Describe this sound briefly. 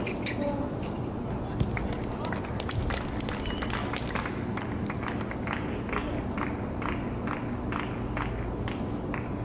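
Tennis rally on a hard court: rackets striking the ball and the ball bouncing, sharp pops at irregular intervals, mixed with short voice sounds. Later on, a run of lighter, evenly spaced ticks.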